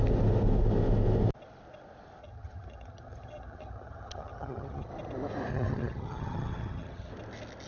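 Steady low rumble of road and engine noise inside a Toyota SUV's cabin while driving. It cuts off abruptly about one and a half seconds in, and a much quieter outdoor background follows.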